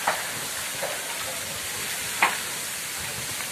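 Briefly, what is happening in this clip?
Borewell (tubewell) spouting a tall column of muddy water on its own under strong groundwater pressure, with no pump: a steady rushing hiss of water and spray, with scattered sharp spatters and ticks.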